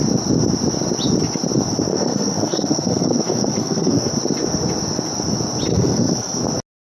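Steady high-pitched insect chorus, cricket-like, over a choppy low rumble, with three short high chirps. All of it cuts off suddenly near the end.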